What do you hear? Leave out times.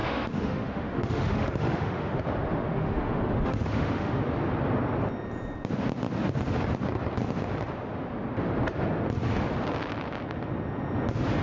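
Fireworks display: aerial shells bursting in a rapid, continuous barrage of sharp bangs and crackles.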